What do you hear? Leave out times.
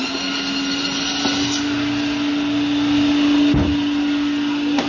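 Electric band saw running with a steady motor hum while its blade cuts through a large catla fish.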